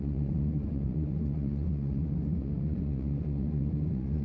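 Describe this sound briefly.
Jet airliner cabin noise during the climb after takeoff: a steady, loud low rumble of engines and rushing air heard from inside the cabin.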